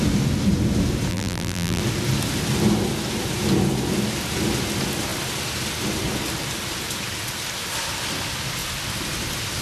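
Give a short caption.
Rain hissing steadily under a long roll of thunder.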